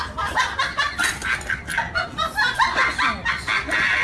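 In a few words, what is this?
laughter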